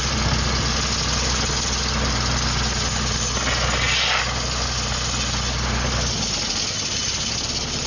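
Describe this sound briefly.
Diesel truck engines idling, a low steady drone under a constant hiss.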